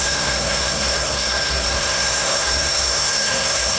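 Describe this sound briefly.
Large multirotor crop-spraying drone flying and spraying, its propellers making a loud, steady drone with a high whine.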